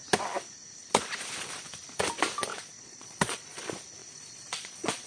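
Sharp, irregular knocks and cracks, about seven of them spaced from a fraction of a second to over a second apart: a man chopping and breaking dry palm stems and fronds while cutting out palm heart.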